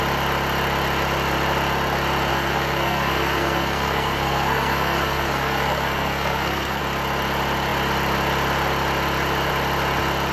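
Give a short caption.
Chainsaw engine running steadily under load while ripping a log of hard yom wood lengthwise into boards.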